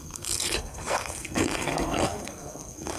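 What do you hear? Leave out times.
Close-miked eating: a person biting and chewing mouthfuls of rice and brinjal curry eaten by hand, with many small clicks and crunches, and fingers mixing rice on a steel plate.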